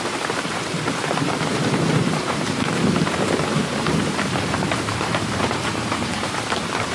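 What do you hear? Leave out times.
Steady rain.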